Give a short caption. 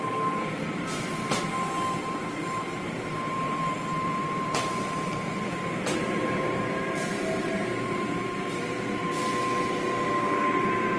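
Automatic tunnel car wash heard from inside the car: a continuous rumble of water spray and machinery with a steady high whine over it, and now and then sharp slaps as the cloth strips and brushes hit the car.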